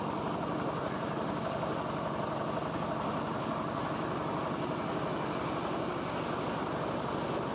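A vehicle engine running steadily with a fast, even pulse, over the rush of fast-flowing floodwater.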